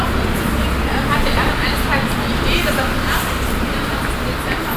cologne, altstadt, muehlengasse, vor brauhaus peters
abendliche führung für touristen vor dem brauhaus peters - zur geschichte des adventskranzes
soundmap nrw - weihnachts special - der ganz normale wahnsinn
social ambiences/ listen to the people - in & outdoor nearfield recordings